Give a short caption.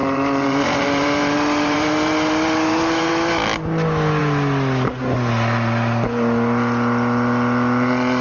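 BMW F80 M3's twin-turbo inline-six under hard acceleration on a race track, its pitch climbing slowly and steadily.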